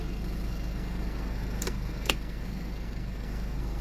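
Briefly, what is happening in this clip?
Isuzu Bighorn's 2.8-litre 4BJ1-T turbo-diesel engine idling steadily, heard from inside the cab, with scattered clicks and knocks from handling in the cab.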